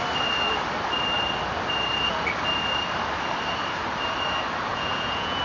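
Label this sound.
crossing signal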